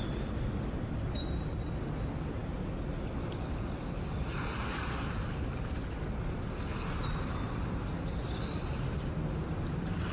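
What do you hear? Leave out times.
Surf.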